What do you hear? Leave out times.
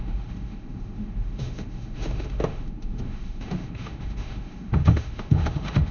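Pliers gripping and prying the old plastic stud soleplate off a football boot: irregular clicks, knocks and cracks of the plastic giving way.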